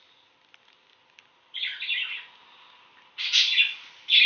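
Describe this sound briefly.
Clear plastic packaging crinkling and rustling in irregular bursts as it is handled, with a few dull knocks of parts being moved in a cardboard box.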